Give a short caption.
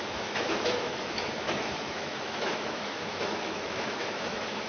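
Steady hiss of a heavy rain-and-hail downpour, with frequent sharp ticks of drops and stones striking hard surfaces.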